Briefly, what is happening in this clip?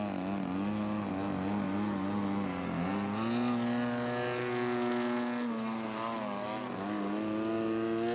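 The engine and propeller of a large-scale Slick aerobatic RC plane, running continuously in a hover.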